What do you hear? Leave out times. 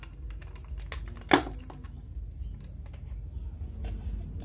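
Small scattered clicks and taps of a screwdriver working on the metal fittings of an air rifle being taken apart.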